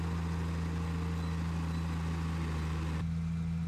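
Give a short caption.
Heavy diesel engine of earthmoving equipment running steadily with a deep drone.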